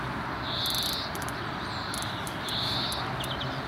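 An insect chirping twice, two short buzzy chirps about two seconds apart, over a steady background hiss, with a few faint clicks.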